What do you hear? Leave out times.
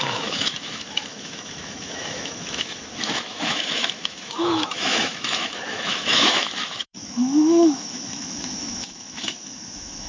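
Dry leaves and a plastic net rustling and crackling as a rooster caught in a net trap is handled.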